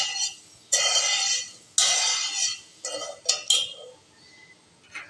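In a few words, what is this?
stirring spoon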